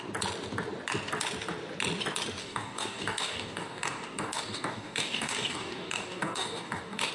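Table tennis ball ticking back and forth off rubber bats and the table in a rally, a sharp click two or three times a second over a low background murmur.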